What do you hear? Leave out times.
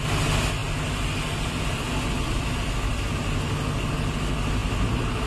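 A vehicle engine running with a steady low hum while driving through floodwater on a city street, under a constant rushing noise.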